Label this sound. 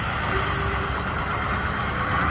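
truck engine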